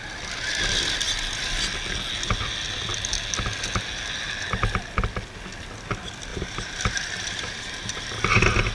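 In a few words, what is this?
RC truck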